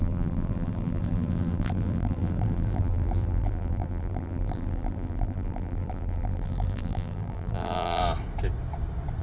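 Road and engine noise inside a moving car: a steady low hum that drops in pitch about two and a half seconds in. Over it comes a regular ticking, about two to three a second, from about one and a half to eight and a half seconds in, typical of a turn indicator. A short drawn-out vocal sound comes about seven and a half seconds in.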